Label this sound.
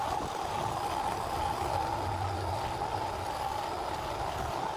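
hedge trimmer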